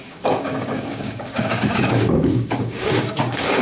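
A large sheet of board scraping and rubbing as it is handled and moved. The noise comes in irregular strokes and is louder and denser in the second half.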